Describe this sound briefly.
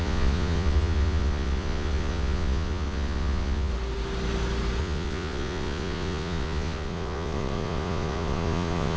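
Loud, steady drone of a cruise ship's engine-room machinery.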